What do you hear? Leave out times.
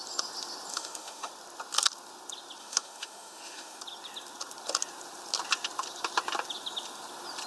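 Small birds pecking and hopping on a wooden-branch feeder: many sharp, irregular taps and clicks, with faint chirps among them.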